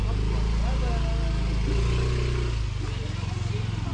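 An engine running steadily at idle, a constant low hum, with faint voices over it in the first half.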